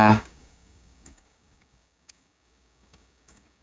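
A man's voice stops about half a second in; after that, three faint, sharp computer mouse clicks spaced about a second apart.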